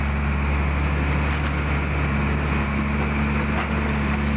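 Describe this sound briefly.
Mitsubishi excavator's diesel engine running steadily under working load, heard from the cab, with a higher hum that comes and goes as the boom and bucket move through the mud and water.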